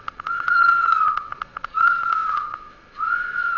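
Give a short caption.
Whistling in a string of about seven separate notes. The first is short and sweeps up.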